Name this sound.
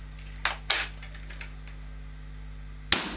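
air rifle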